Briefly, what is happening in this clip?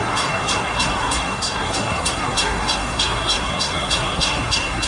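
NJ Transit commuter train's multi-chime air horn sounding several long blasts over a low diesel drone.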